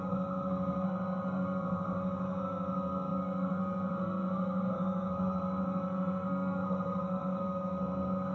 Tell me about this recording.
This factory is using biogas in aim to produce energy. Gas comes from the biggest dump of Belgium. Recording of a biogas generator, using contact microphone placed on a valve.